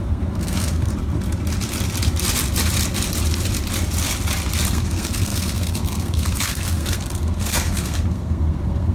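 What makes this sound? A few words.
plastic bag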